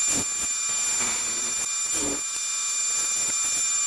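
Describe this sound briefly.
Bandsaw running with a steady high whine while its blade cuts thick wood, the cutting noise rising and falling unevenly as the workpiece is fed and turned.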